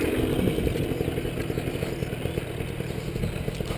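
Paramotor engine idling steadily, growing a little fainter over the first couple of seconds.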